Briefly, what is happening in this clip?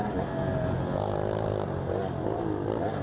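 KTM 250 EXC two-stroke dirt bike engine revving up and down as it is ridden, the pitch rising and falling with the throttle.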